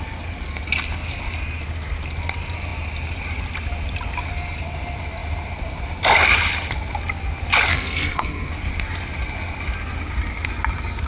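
Malibu VLX wakeboard boat's inboard engine idling in neutral, a steady low rumble. Water sloshes against the camera twice about halfway through, followed by a sharp knock.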